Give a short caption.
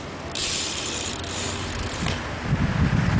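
BMX bike's rear hub ratcheting as it coasts, with two sharp knocks.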